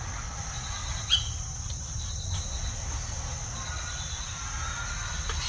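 Steady high-pitched drone of insects (crickets) in garden vegetation, over a low rumble. There is a single sharp click about one and a half seconds in, and faint chirps about two-thirds of the way through.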